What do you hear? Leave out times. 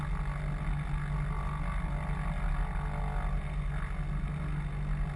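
Cessna 182's six-cylinder piston engine and propeller running steadily at low power as the plane taxis over grass.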